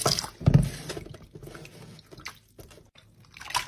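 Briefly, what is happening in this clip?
Flour-and-water dough being squeezed and kneaded by hand in a bowl of water: irregular wet squelches, drips and sloshes.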